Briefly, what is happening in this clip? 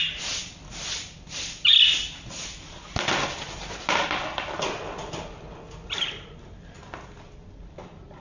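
A stiff brush scraping and scrubbing a plastic budgie-cage tray in repeated strokes.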